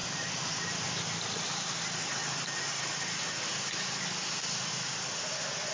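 Steady outdoor background: a low hum with a constant high-pitched whine over it and a few faint clicks.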